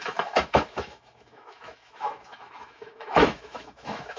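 Graded comic-book slabs and their plastic packaging being handled on a table. A few quick knocks and rustles come near the start, then quieter rustling, then one sharp knock, the loudest sound, about three and a half seconds in.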